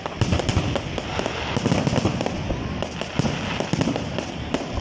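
Aerial fireworks going off in a rapid, irregular string of bangs over steady crackling, with a few louder reports standing out among them.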